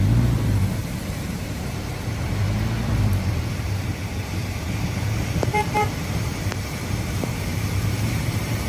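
Low, steady rumble of cars driving through deep floodwater on a road. About five and a half seconds in, a car horn gives a short double toot.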